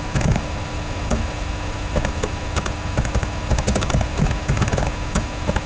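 Typing on a computer keyboard: irregular keystrokes, with a few louder strikes among them.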